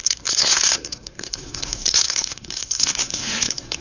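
A foil Yu-Gi-Oh! Duel Power booster pack wrapper crinkling and tearing as it is ripped open, in three loud rustling bursts with small clicks between.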